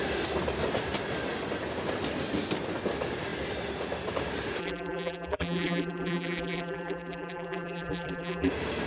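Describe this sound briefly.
Freight train of covered hopper cars rolling past close by: a steady rumble of steel wheels on rail with clickety-clack from the wheels passing over rail joints.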